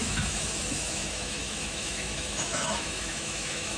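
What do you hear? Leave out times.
Kitchen sink faucet running steadily while hands are washed under it, with a few light knocks in the sink.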